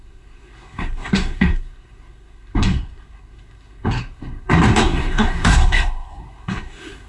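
Short, forceful breaths during barbell squats, then a loaded barbell clanks onto the metal rack hooks about five and a half seconds in, leaving a brief ringing tone.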